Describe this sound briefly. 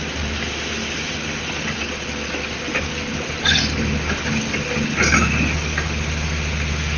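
A steady high-pitched whine over a low machine hum, with a few clinks and knocks from hand work on the generator engine's filters.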